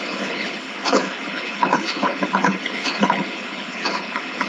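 A handful of faint, irregular clicks from a computer mouse and keyboard.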